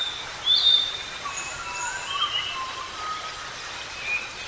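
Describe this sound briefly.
Many birds calling at once: chirps, short whistles and repeated rising notes over a steady background hiss.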